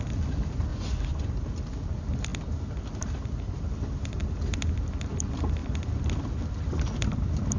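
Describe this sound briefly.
Inside the cabin of a 2001 Hyundai Santa Fe driving on a rough dirt and gravel track: a steady low rumble of engine and tyres, with scattered light clicks and rattles.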